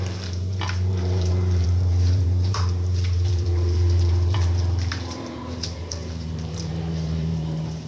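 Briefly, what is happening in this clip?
A spatula stirring minced chicken sizzling in a frying pan, with scattered sharp clicks of the spatula against the pan, over a steady low hum.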